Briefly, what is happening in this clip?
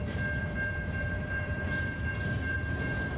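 Freight train of gondola cars loaded with pipe rolling past close by: a steady heavy rumble of wheels on rail with scattered clacks. A constant high-pitched ringing tone sits over it throughout.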